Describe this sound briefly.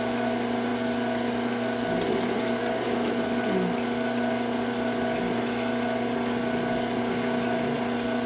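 Small drill motor running steadily while drilling holes in a circuit board, a constant hum with a few faint ticks.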